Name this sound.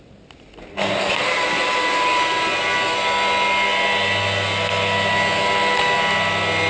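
polisher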